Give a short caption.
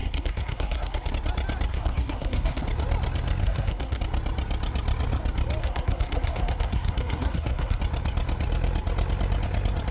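Diesel engines of two tractors, an Escort 335 and a Sonalika Sikandar 52 hp, running hard under heavy load as they pull against each other on a chain, with a loud, rapid, even chugging.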